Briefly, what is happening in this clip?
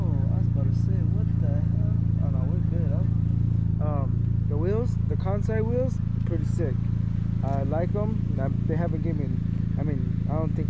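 Mazda Miata engine idling with a steady low hum, under a man's talking.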